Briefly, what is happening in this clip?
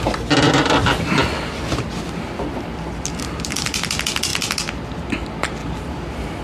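Hand-work noises in an engine bay.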